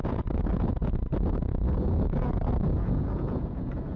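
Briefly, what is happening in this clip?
Loud, heavy rumble of a vehicle on the move, with wind buffeting the microphone and scattered knocks and rattles.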